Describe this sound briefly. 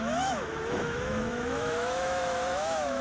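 5-inch FPV freestyle quadcopter's brushless motors and propellers whining, the pitch rising and falling constantly as the throttle is worked through the flight's moves, over a hiss of rushing air.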